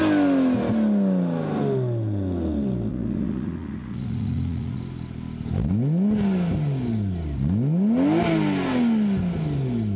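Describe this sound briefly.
Toyota JZ-series turbocharged straight-six revved in place with no load.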